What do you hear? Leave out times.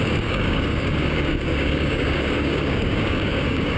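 Yamaha XTZ125's single-cylinder four-stroke engine running while riding, its pitch rising and falling several times as the bike speeds up and shifts.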